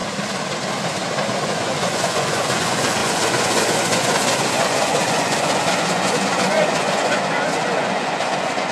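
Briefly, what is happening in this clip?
Steam-hauled passenger train passing.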